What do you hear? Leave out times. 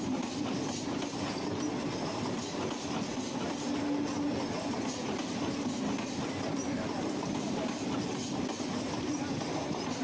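Mumbai suburban electric local train (Central Railway EMU) running past, its wheels going steadily over the rails.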